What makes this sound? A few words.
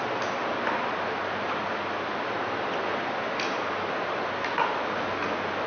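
metal rings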